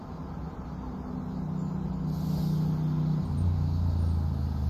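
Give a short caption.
Low, steady mechanical hum from the virtual scene's audio.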